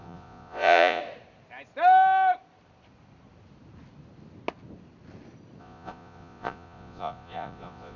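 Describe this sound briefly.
A drill instructor shouting parade commands.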